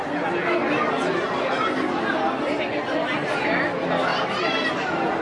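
Crowd chatter: many people talking over one another at once, a steady babble with no single voice standing out.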